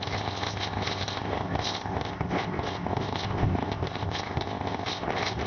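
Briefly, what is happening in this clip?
Ride noise of a moving passenger train, heard from aboard: a steady rumble of wheels on the rails with frequent short clicks and clatter.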